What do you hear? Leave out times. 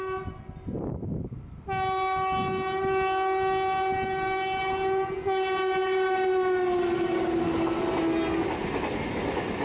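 Electric locomotive horn on a WAP-7 running through the station without stopping: two short toots.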